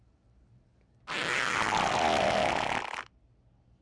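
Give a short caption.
A series of eight separate farts with short pauses between them. Most are pitched and bend in pitch.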